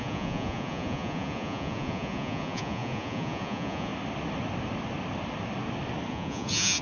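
Steady rush of water pouring down a concrete dam spillway into the pool below. Near the end, a short high hiss as fly line is stripped in by hand.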